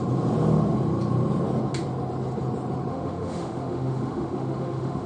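Steady low rumble of background noise in a room, with a single sharp click about one and a half seconds in.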